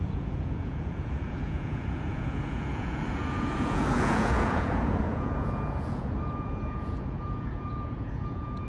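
Street traffic: a steady low rumble, with a vehicle passing close about three and a half to four and a half seconds in, rising and then fading. After it, a thin high tone comes and goes.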